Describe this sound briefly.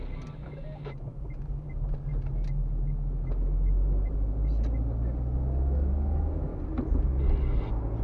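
Car engine and road noise heard from inside the cabin while driving: a steady low rumble that rises and falls a few times as the car speeds up and slows down.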